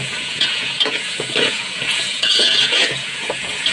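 A metal spoon stirring and scraping against a large metal pot of diced potatoes and peas frying in oil with dry spices. A steady sizzle runs under short, repeated scrapes of the spoon.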